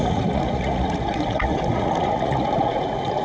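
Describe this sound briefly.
Underwater sound of a scuba dive: a steady muffled rush of water with irregular bursts of bubbling from divers' exhalations through their regulators.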